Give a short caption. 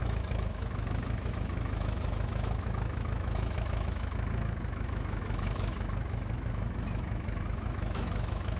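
Ursus C-360 tractor's three-cylinder diesel engine. After a few scattered knocks and clatters.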